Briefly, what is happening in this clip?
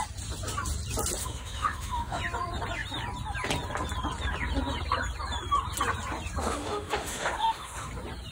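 Chickens clucking, with short scattered calls from several birds at a low level.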